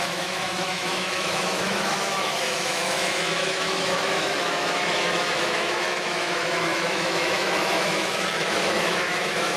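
Pack of 125cc micro sprint cars racing on a dirt oval, several small two-stroke engines running at high revs together in a steady, overlapping drone.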